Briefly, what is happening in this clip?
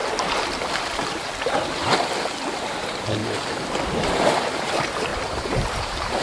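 Water sloshing and splashing as elephants wrestle and roll in a river pool, with now and then a louder splash.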